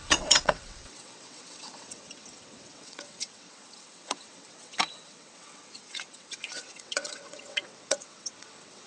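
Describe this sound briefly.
Scattered clicks, taps and light clinks of cookware being handled, including the metal lid of an Afghan pressure cauldron, over a low rumble.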